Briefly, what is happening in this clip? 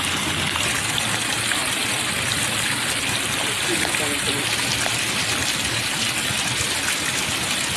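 Steady rushing of a fast-flowing river, an even noise with a few faint ticks.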